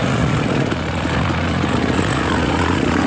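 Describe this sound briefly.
Dirt bike engine running continuously under way, its pitch and loudness shifting up and down now and then.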